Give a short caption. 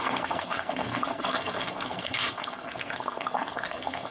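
Metal ladle stirring a watery gravy in an aluminium kadai.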